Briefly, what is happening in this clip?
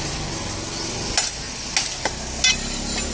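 A butcher's blade knocking sharply against a chopping block about a dozen times at irregular intervals, some knocks with a brief ring, over a steady low background rumble.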